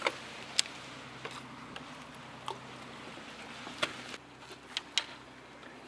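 Scattered light clicks and taps from a fishing rod and baitcasting reel being handled, about eight sharp ticks at irregular intervals over a low steady background.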